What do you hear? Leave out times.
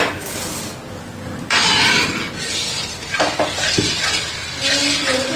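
Metal spatula stirring and scraping melting ghee around an iron kadhai, in irregular strokes with a few sharp knocks of metal on the pan.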